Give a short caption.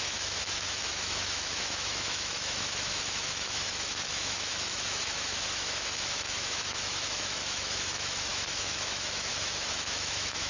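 Steady hiss and low hum of an old film soundtrack, with a few scattered clicks.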